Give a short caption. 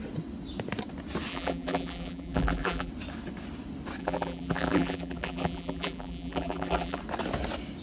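Cardboard product boxes being opened and handled by hand.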